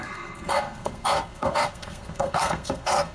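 A coin scraping the coating off a paper scratch-off lottery ticket in short, repeated strokes, about two or three a second.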